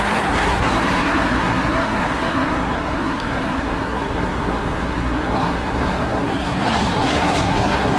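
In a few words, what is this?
tram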